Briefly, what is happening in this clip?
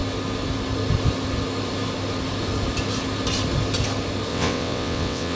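Metal spatula scraping and clinking against a wok as a stir-fry of eggplant and shrimp is lifted out onto a plate, a sharp clink now and then.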